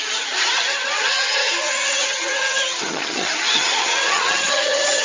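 Several small nitro-fuelled 1/8-scale off-road RC car engines running at once, their high-pitched whine revving up and down as the cars accelerate, brake and jump around the track.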